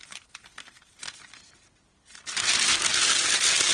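A sheet of newspaper rustles lightly as it is handled, then is crumpled up by hand from about two and a half seconds in, a loud, dense crackling.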